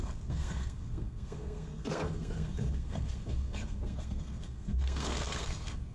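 Cardboard box flaps being pulled open and crumpled tissue-paper packing rustling as it is handled and lifted out, with a few sharp knocks of cardboard. The loudest rustle comes about four and a half seconds in.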